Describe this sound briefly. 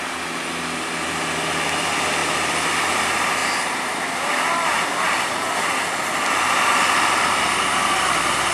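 Hino 500 dump truck's diesel engine pulling up a steep hairpin climb under load, growing steadily louder as the truck approaches.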